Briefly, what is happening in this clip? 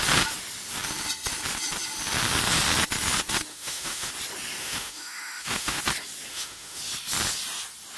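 Homemade wash pump's trigger spray gun hissing as pressurised water jets out.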